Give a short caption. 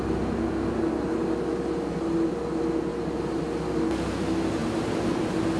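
Sportfishing boat's engines running steadily underway, a constant drone with a held hum, over the rush of water and wind.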